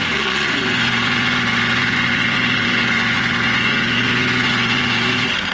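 2005 Yamaha Vector snowmobile's four-stroke four-cylinder engine idling with its primary clutch rattling, a known factory fault in this clutch that Yamaha's repair kit cures. The engine speed wavers briefly at first, then holds steady until the engine is shut off near the end.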